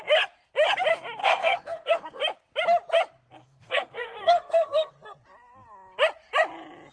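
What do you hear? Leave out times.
Several dogs barking and yipping in a scuffle, in quick sharp barks.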